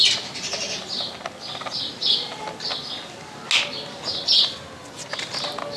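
Small birds chirping over and over in the background, with one sharp plastic click a little under four seconds in as a toy loader is set down on a toy truck's load of plastic vehicles.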